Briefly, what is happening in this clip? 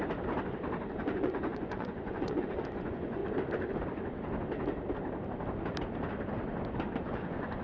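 Train running at speed behind the steam locomotive 70013 Oliver Cromwell, a BR Standard Class 7 'Britannia' 4-6-2, heard from a carriage window as a loud, steady rush of locomotive, wheels on rail and wind. Scattered sharp clicks come from char thrown out of the smokebox striking the camera.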